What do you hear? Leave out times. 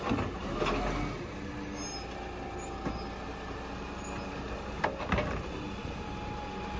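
Volvo side-loader garbage truck running at the kerb while its hydraulic arm grabs a wheelie bin, lifts and tips it into the hopper and lowers it again.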